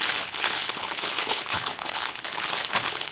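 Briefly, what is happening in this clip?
Plastic packaging crinkling and rustling as hands rummage through a sleeve of small resealable bags of diamond-painting drills.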